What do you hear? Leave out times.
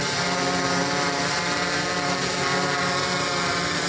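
F450 quadcopter's brushless motors and propellers whining as it hovers, several tones drifting slightly up and down in pitch as the motors adjust speed.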